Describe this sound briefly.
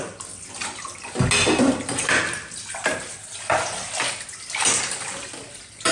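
Ceramic plates and bowls clinking and clattering against each other and a stainless steel sink as they are washed by hand, in irregular knocks, with tap water running into the sink.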